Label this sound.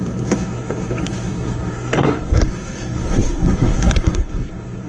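plastic case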